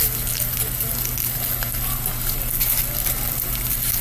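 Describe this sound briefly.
Hands rolling and pressing a nori-wrapped sushi roll on a plate: scattered soft clicks and crackles, over a steady low electrical hum.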